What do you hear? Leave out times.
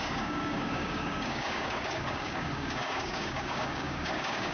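Automated side-loader garbage trucks at work: engine running with hydraulic whine rising and falling as the arm cycles. The first is a CNG Peterbilt 320 with a Scorpion body; later comes a diesel Peterbilt 320 with an Amrep body, lifting a cart.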